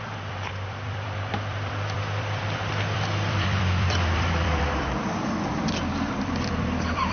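A car passing on the road, its low engine and tyre rumble building to a peak about four seconds in and then easing off.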